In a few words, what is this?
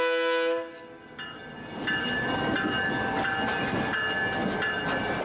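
train horn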